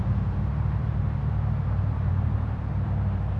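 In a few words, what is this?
machine rumble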